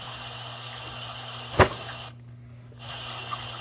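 Steady background hiss with a low hum, broken by one sharp click or knock a little under two seconds in.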